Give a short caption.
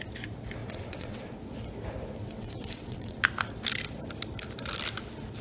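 Small-engine carburetor parts (float bowl, float and bowl bolt) handled in gloved hands: scattered light clicks and taps of small metal and plastic parts.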